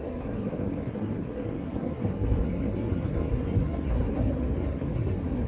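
Touch-free car wash spraying water onto the car, heard from inside the cabin as a steady, bass-heavy rush of spray with a faint steady hum.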